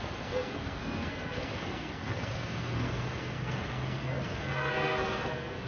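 Freight train of autorack cars rolling slowly past: a steady rumble and rattle of wheels on the rails. A low hum comes in about two seconds in, and near the end there is a brief higher tone with several overtones.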